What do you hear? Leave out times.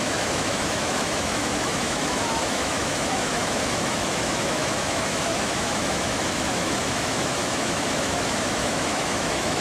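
Waterfall in full monsoon flood.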